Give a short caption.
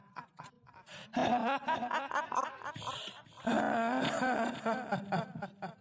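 High-pitched female ghostly cackle, the "hihihi" laugh of the kuntilanak of Indonesian folklore, coming in about five bouts with short breaks between them.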